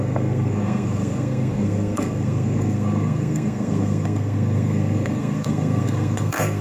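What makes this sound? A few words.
vinyl wrap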